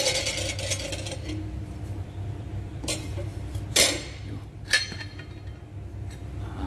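Metal parts of an OS Giken twin-plate clutch clinking and clanking as they are handled and set down. A ringing clank at the start is followed by several sharper knocks about a second apart and a quick cluster near the end.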